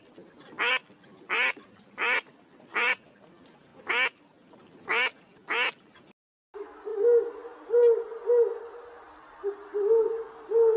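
Eight short, harsh quacking calls from a waterfowl, evenly spaced under a second apart. After a brief gap, an owl gives a run of low hoots, some in quick pairs.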